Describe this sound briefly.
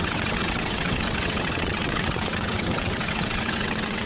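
Polikarpov Po-2's five-cylinder radial engine running steadily in flight, with loud wind rush over the microphone in the open cockpit.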